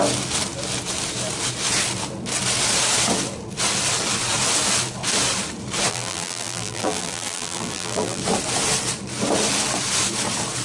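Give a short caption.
Thin plastic carrier bag rustling and crinkling as hands pull it open, with sharper crackles now and then.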